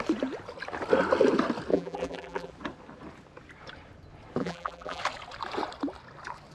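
Water splashing and sloshing beside an inflatable kayak, with irregular knocks and clicks of handling, as a small pike is freed from the landing net and swims off.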